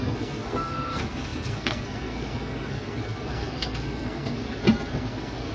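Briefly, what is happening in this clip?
Mahindra Thar driving off-road over rough ground: a steady low rumble from engine and tyres, broken by several knocks and clunks.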